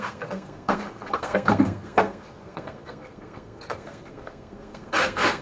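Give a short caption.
Drill-driven drain flex-shaft machine: knocks and clatter of handling.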